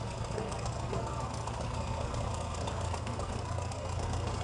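Trial truck's engine running steadily at an even pitch as the truck crawls across a steep side slope.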